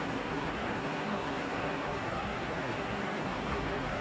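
The Beas River in flood: a muddy, swollen torrent rushing over boulders, a steady unbroken rush of water.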